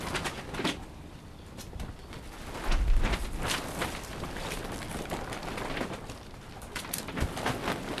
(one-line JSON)
{"title": "Srem, allotments nearby gravel pit, greenhouse", "date": "2009-12-25 19:58:00", "description": "plastic walls of a greenhouse fluttering in strong wind, recorded while standing inside", "latitude": "52.08", "longitude": "16.99", "altitude": "74", "timezone": "Europe/Warsaw"}